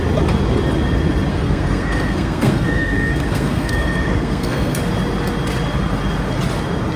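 Steady low rumble of an SNCF Z 26500 electric multiple unit standing at the platform with its equipment running, during boarding. A sharp knock comes about two and a half seconds in, and short high beeps sound between about one and a half and four and a half seconds in.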